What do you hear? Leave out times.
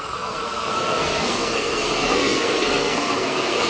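A narrow-gauge Zentralbahn electric multiple unit passing close by.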